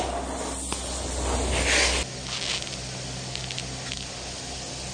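Surging whooshing hiss that swells and fades for about two and a half seconds, then cuts to a steady low machine hum with a slow low pulse, heard while carpet pre-spray is applied through a hose-fed sprayer wand.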